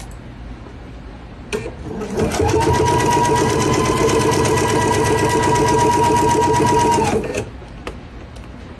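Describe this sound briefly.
Electric sewing machine stitching a quilt-block seam in several short runs.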